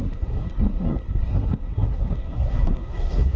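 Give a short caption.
Wind buffeting an action camera's microphone as a cyclocross bike is ridden fast over rough dirt, with the bike rattling and clicking over the bumps.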